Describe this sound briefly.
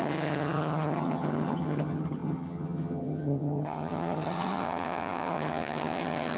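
Ford Focus RS WRC rally cars driven hard past on a gravel stage, one pass after another. The turbocharged engines rev up and down in quick swings through gear changes, over a hiss of tyres scrabbling on gravel.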